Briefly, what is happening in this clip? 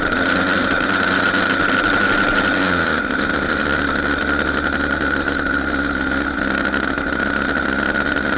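Small two-stroke moped engine running steadily while riding.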